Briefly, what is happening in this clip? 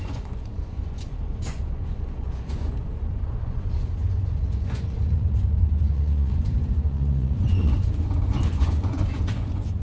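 Interior of a double-decker bus on the move.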